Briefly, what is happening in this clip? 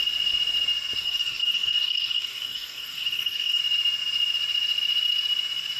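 Sound decoder of a CP 1400 series model diesel locomotive, playing engine sound through its small onboard speaker.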